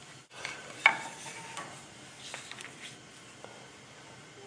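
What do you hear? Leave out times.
Hard objects being handled and set down: a few light clicks and clatters.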